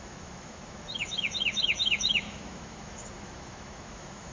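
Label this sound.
bird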